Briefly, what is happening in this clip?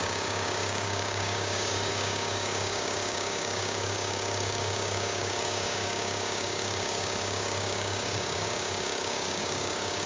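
Heavy-duty mattress flanging machine's high-speed double-needle sewing head running steadily as a thick mattress panel is fed through.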